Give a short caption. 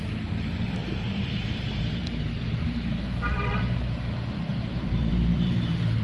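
Open-air ambience of a football match: distant players' shouts over a steady low rumble.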